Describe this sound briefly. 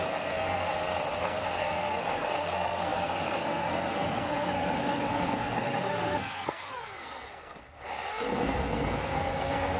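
EGO 14-inch battery-powered chainsaw running under load, cutting through a wooden beam.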